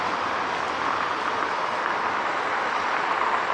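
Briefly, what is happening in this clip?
Outdoor street ambience.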